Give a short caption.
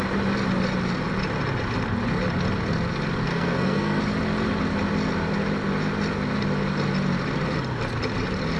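Polaris RZR 900 side-by-side's twin-cylinder engine running under way.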